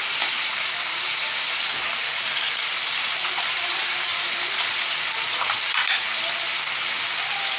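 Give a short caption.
Mixed vegetables frying in oil in a non-stick kadai, a steady sizzle, with a few sharp clicks.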